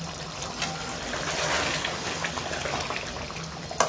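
Chicken curry gravy simmering faintly in a metal kadai, with small bubbling pops. Near the end a metal spatula goes into the pan with a short clink.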